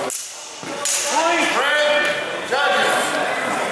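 A sharp crack of longsword blades striking, then loud shouting from several men for about two seconds as the exchange is called to a halt.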